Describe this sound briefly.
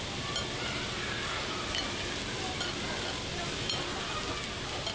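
Food sizzling on a hot iron serving plate: a steady hiss with scattered small pops and crackles.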